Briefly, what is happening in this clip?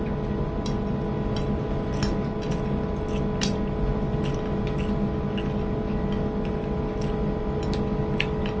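Small irregular clicks and squishes of fingers mixing rice on a plate and of chewing, over a steady background hum.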